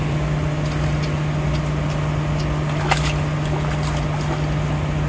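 A steady low hum, like a motor running. About three seconds in comes a short splash as a hooked tilapia is jerked up out of the pond on a fishing line.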